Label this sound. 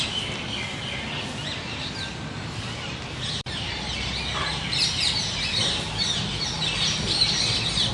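birds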